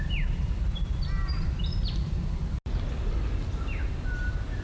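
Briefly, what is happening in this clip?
Small birds calling in a scatter of short chirps and whistles over a steady low rumble.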